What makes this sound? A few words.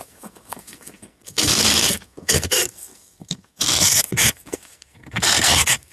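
cordless drill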